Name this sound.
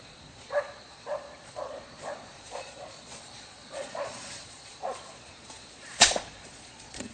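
scraping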